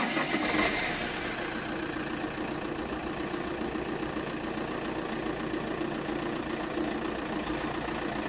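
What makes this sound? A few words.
car engine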